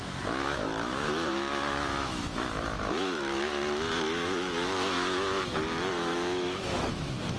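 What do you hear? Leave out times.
Dirt bike engine heard from on board, its pitch climbing and dropping again and again as the rider works the throttle and shifts on a motocross track.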